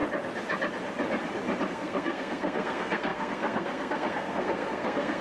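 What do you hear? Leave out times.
A steam locomotive working a loose-coupled freight of mineral wagons, its exhaust beats drawing steadily nearer.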